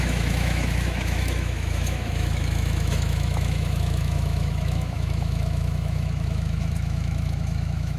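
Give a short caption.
John Deere tractor's diesel engine running steadily under load while pulling a plough through the soil.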